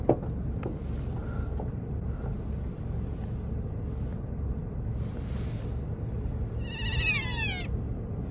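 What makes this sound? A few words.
animal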